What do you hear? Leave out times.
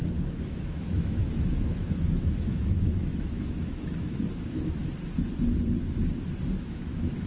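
Thunderstorm: steady heavy rain with a continuous, rolling low rumble of thunder.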